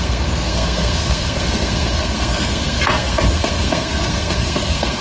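A knife striking a cutting board in a few sharp chops, starting about three seconds in, over a steady low background hum.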